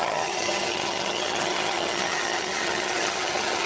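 Makita LS1013 10-inch slide compound miter saw running with a steady motor whine, its blade cutting through a walnut chair crest rail to leave a flat machined surface.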